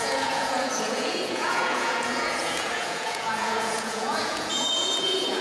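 Indoor arena crowd noise between rallies: many voices chattering and calling in a large, echoing hall. About four and a half seconds in comes a short, steady, high referee's whistle, the signal for the serve.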